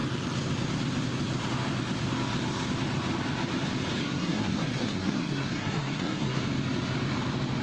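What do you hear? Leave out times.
Loaded coal train's rear distributed-power diesel locomotives going by and pulling away, their engines running with a steady drone over the rumble of the coal cars' wheels on the rails.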